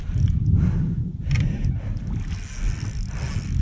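Low rumbling noise from a fishing kayak and its gear being handled while a hooked red drum is fought on the rod, with a few faint knocks.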